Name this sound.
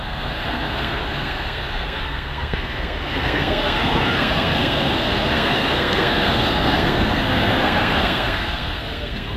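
ocean waves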